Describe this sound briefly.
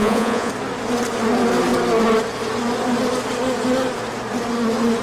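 Honey bees buzzing at the hive: a continuous wavering hum that swells and dips in loudness.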